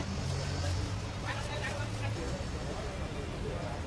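Busy street-stall ambience: a steady low rumble with background voices, and a few light clicks and knocks.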